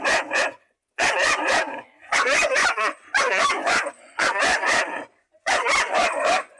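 German shepherd puppy barking hard in quick runs of four or five sharp barks, about one run a second, with a single bark near the end.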